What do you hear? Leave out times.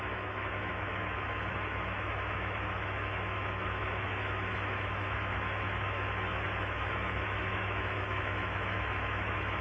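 Apollo air-to-ground radio channel left open with no one talking: steady static hiss with a low hum and a faint steady tone underneath.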